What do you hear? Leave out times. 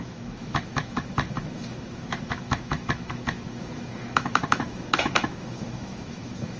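Trackpad of an MSI GS73VR Stealth Pro laptop pressed in short bursts of clicks and rattles; the owner wonders whether the missing hard drive is to blame.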